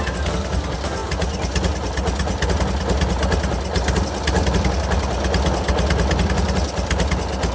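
Harley-Davidson Shovelhead V-twin engine idling steadily, fed by an S&S Super E carburettor that is being set up.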